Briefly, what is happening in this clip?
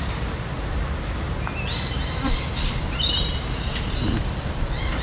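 Field ambience of dry bushland.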